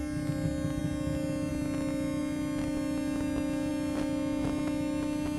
City of Brussels, Belgium - Telephone pick-up recording of Metro ride, escalator, and ticket validation machine
Listening to the Metro from Port de Namur to Arts-Loi using a very cheap telephone pick-up coil, and therefore hearing only the electromagnetic waves along this trajectory. The beeps at the end are from when I put my ticket into the ticket validating machine. Mono recording, with telephone pick up coil plugged into EDIROL R09
België - Belgique - Belgien, European Union, 23 March 2013